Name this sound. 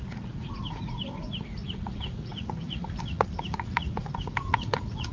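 drill chuck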